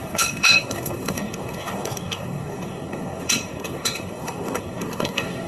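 Metal spoon clinking against the cookware: two short ringing clinks close together under a second in, then two more about three and a half and four seconds in.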